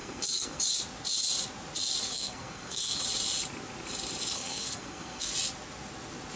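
Ming Shi 2000S adjustable double-edge safety razor, set on 6, scraping through lather and stubble on the cheek in about eight short strokes.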